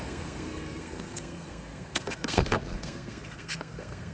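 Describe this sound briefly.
Long wooden planks knocking and clattering now and then as they are pulled off a pickup's bed and stacked on a tiled floor, over a steady low engine hum.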